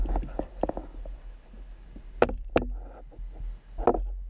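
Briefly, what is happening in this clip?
Underwater sound picked up by a GoPro Hero 4 in its waterproof housing: a low muffled rumble of water with handling knocks and sharp clicks on the housing.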